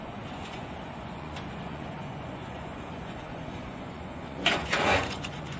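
Forklift moving a crated outboard motor onto a boat trailer: a steady low hum, then a loud burst of clattering knocks about four and a half seconds in as the load meets the trailer.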